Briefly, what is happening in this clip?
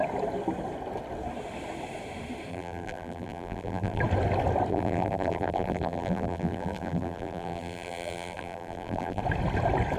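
Scuba divers' regulator breathing and exhaust bubbles heard underwater through the camera's housing: a muffled, continuous gurgling.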